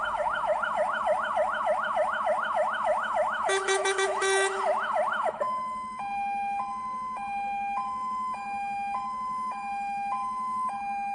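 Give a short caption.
Fire engine siren run through its modes on a MAN TGM 13.290 rescue-firefighting truck: an alternating high-low two-tone.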